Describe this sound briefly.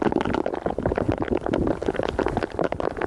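Underwater pond sound picked up by a submerged camera: a dense, irregular crackle of small clicks and gurgles, with no steady tone.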